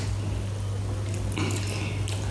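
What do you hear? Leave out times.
Close-up eating sounds of kadi and rice eaten by hand: wet chewing and mouth smacks, and fingers squishing rice into kadi on a steel plate. Scattered sharp clicks, over a steady low hum.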